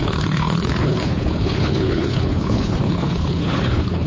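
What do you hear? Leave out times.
ATV engine running while riding.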